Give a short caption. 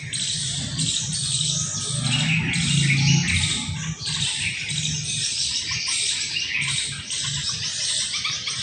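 Many small birds chirping together in a dense morning chorus of rapid, overlapping high chirps.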